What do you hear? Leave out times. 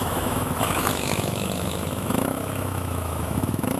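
Motorcycle engine running on the move, heard from on the bike, its note shifting up and down several times as the rider works the throttle in traffic, over steady road noise.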